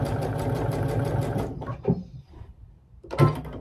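Domestic sewing machine stitching a seam through two layers of fabric, at an even pace of about seven or eight stitches a second. It stops a little under two seconds in, and a brief louder burst follows after a short pause.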